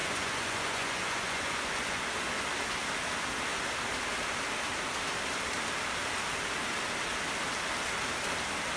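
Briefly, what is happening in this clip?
Steady rain: an even, continuous hiss with no let-up and no thunderclap.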